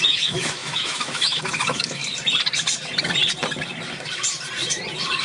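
A flock of budgerigars chattering, a continuous dense mix of high chirps, squeaks and clicks.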